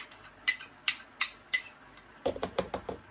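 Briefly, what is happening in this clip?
Spoon tapping and scraping a ceramic ramekin to knock ice cream out into a blender bottle.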